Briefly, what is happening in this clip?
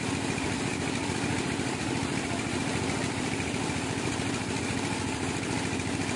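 Large band sawmill running and sawing a log lengthwise: a loud, continuous machine hum with one steady pitch and no letup.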